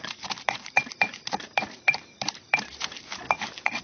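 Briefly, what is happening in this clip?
Stone pestle pounding in a stone mortar (Indonesian cobek and ulekan), crushing ingredients: a few scattered taps.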